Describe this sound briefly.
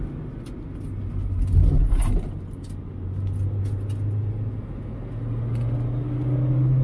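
A 2001 Mazda MX-5's 1.8-litre four-cylinder engine, heard from inside the car, working through a lap. Its pitch falls as it slows.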